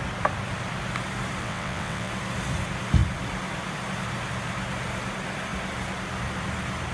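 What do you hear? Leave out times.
Steady low background hum.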